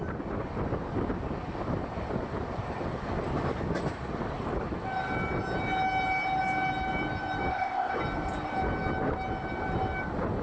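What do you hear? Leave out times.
Two long, steady blasts of a train horn.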